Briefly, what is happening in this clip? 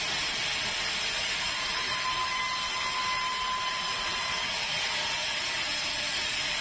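Sawmill band saw cutting lengthwise through a large keruing log: a steady hiss of sawing over the machine's running, with a thin whine that comes and goes.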